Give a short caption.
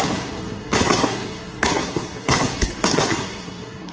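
Aerial fireworks display: repeated sharp bangs of shells bursting, with dense runs of rapid popping in several stretches.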